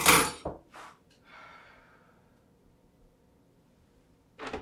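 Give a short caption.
A series of separate handling sounds: sharp knocks and clicks.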